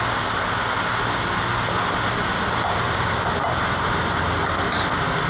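A steady hiss, with a few faint ticks from about halfway on as a hand screwdriver turns the screws that secure the smart door lock's handles.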